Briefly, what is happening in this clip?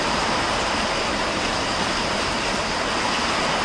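Heavy rain pouring down steadily.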